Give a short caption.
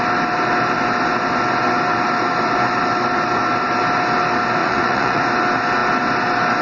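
Citizen M32 III CNC Swiss-type lathe running a machining cycle: a loud, steady machine whir with a couple of high, steady whining tones.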